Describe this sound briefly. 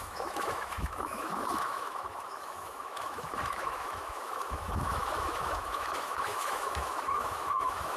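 Shallow river current rushing around an inflatable packraft, with a double-bladed paddle dipping and splashing stroke after stroke.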